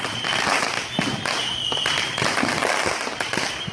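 Fireworks going off: a rapid, irregular run of crackling pops and bangs. A steady high whistle sounds through the first half and returns briefly near the end.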